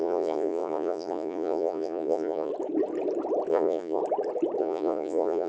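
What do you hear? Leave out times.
Aquarium air bubbles bubbling steadily: an even, dense stream of small pops in the water.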